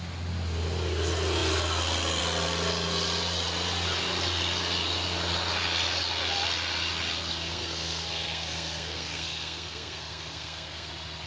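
A diesel engine running steadily at a low, even pitch, with road traffic hissing past on a wet road. The traffic noise swells about one and a half seconds in and fades away over the last few seconds.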